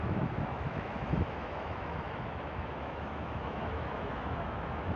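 Steady noise of city road traffic heard from a footbridge above a busy multi-lane road, with no clear single vehicle standing out.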